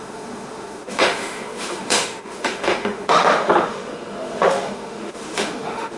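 Kitchenware handled and set down on a kitchen counter: a run of sharp clinks and knocks, thickest in the middle, with a couple of single knocks later.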